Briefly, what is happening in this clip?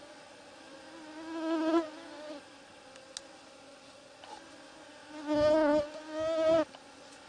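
Mosquitoes whining close to the microphone, the buzz swelling and fading again and again as they fly past.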